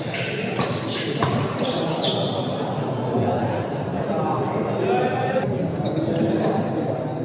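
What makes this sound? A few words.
badminton racket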